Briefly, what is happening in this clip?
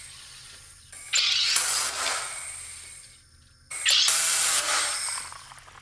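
SodaStream home soda maker carbonating water.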